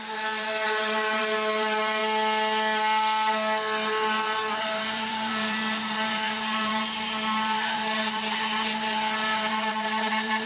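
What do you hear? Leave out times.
Compressed-air cleaning gun blowing on a car's interior door panel: a loud steady hiss with a steady pitched hum under it.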